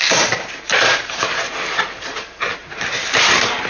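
A cardboard box being pulled open and handled by hand: short scraping, rustling bursts of cardboard, one near the start, a louder one about a second in, and another after three seconds.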